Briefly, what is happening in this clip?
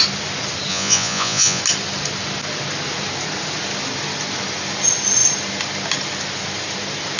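A metal spoon clinking and scraping against a stainless-steel mixer-grinder jar as ground chicken is scooped out.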